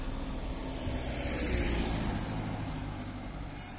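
A van and a car driving past close by on a paved road. Engine hum and tyre noise swell as the van goes by about two seconds in, then ease off as it pulls away.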